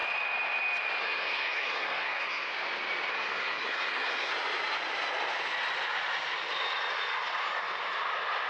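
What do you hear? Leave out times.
Boeing 747-400's four turbofan engines at takeoff thrust as the airliner rolls past and lifts off.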